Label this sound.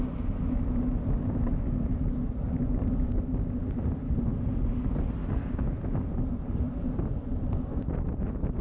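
wind noise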